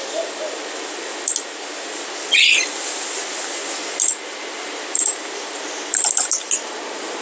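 Scattered computer clicks from a mouse or keys: single clicks about a second apart, then a quick run of several clicks about three quarters of the way through, over faint steady hiss.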